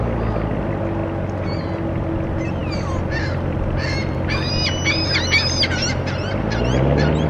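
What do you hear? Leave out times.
Chevrolet Corvette C7's V8 burbling at low speed.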